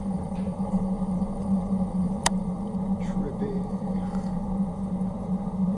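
Sticks burning in a rocket heater's feed chamber under strong draft: a steady low rushing noise, with one sharp crackle from the wood about two seconds in.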